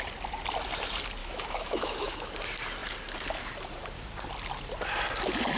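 A small pike splashing and thrashing at the water's surface at the bank while being played on the rod and netted, in irregular short splashes that grow busier a little over five seconds in as the landing net goes into the water.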